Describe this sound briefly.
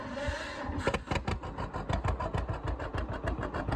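1952 John Deere 60's big two-cylinder engine being started.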